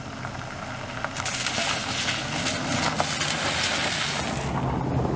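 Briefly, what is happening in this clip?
A vehicle driving on a dirt trail, its engine running low under a crackling noise of tyres rolling over gravel and stones.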